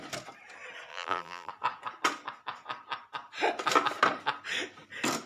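A man laughing in a run of short, breathy bursts.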